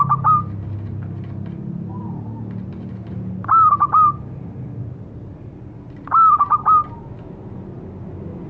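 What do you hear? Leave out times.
Zebra dove (perkutut) cooing.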